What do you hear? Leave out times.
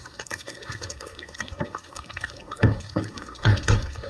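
A pot of green beans in tomato and olive oil simmering, with soft, steady bubbling.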